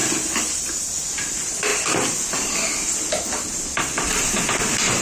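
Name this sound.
toy handling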